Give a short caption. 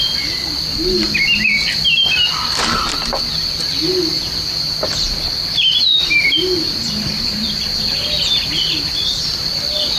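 Forest ambience: a steady high insect drone under repeated clusters of quick bird chirps.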